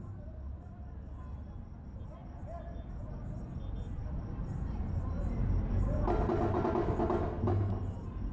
People playing drums at night for the Goddess Durga.
12 October 2015, 23:39